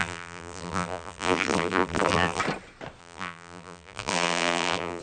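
Stones being broken by hand with a small hammer: a string of sharp knocking strikes on rock, then a louder, rough noisy burst about four seconds in that lasts about a second.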